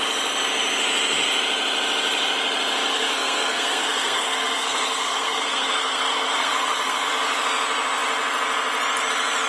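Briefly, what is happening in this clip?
Radio-controlled model construction machine running with a steady, engine-like hum whose pitch holds level.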